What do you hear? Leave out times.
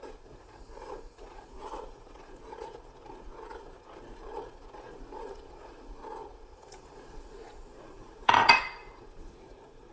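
Spoon stirring hot milk as it curdles in a stainless-steel pot.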